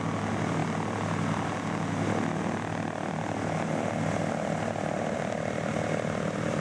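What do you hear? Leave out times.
Douglas C-47 (DC-3) twin radial piston engines, Pratt & Whitney R-1830s, running at low power with the propellers turning as the aircraft taxis.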